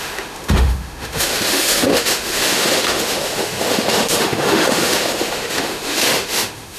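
Paper crinkling and rustling as the inner wrapper of a wheat biscuit cereal box is opened and biscuits are taken out, with a dull thump about half a second in and a few light clicks.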